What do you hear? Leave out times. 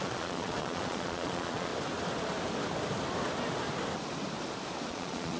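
Mountain stream rushing over boulders in small cascades: a steady rush of white water.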